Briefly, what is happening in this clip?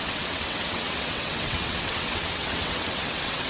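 Steady rush of a 75-metre waterfall falling into its plunge pool: an even, unbroken noise of falling water.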